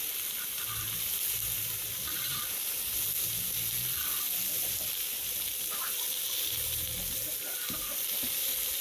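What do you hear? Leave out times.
Beef rump steaks, onion and red peppers sizzling steadily in hot oil in a talandara, a wide steel pan over a wood fire, as they are stirred with metal tongs.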